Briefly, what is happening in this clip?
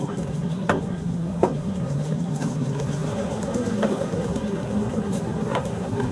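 1975 International Harvester pickup's 392 V8 running as the truck is driven slowly in four-wheel drive.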